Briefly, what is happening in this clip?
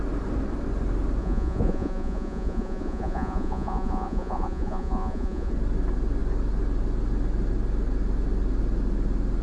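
A car's engine idling steadily, heard from inside the stationary car.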